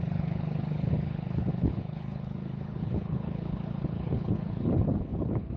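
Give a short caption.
Motorcycle engine running steadily at road speed, recorded from the moving bike.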